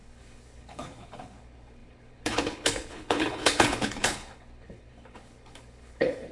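Plastic clicks and clatter of a food processor's lid and feed-tube pusher being fitted onto the bowl. A quick run of knocks comes about two and a half seconds in, and one more knock near the end.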